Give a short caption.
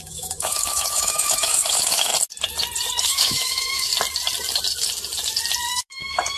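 Tap water running in bursts into a steel pot.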